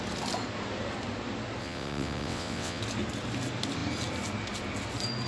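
Hands kneading and shaping a soft bread dough in a glass bowl: faint squishing and light handling sounds over a steady low hum.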